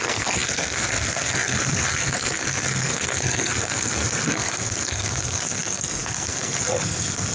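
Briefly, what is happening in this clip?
Heavy rain falling on a wet road: a steady hiss with scattered drop patter.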